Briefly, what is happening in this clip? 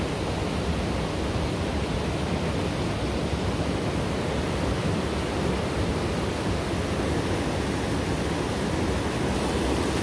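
Steady rush of water pouring over a water mill's wooden spillway and weir into a rocky stream, an even, unbroken noise.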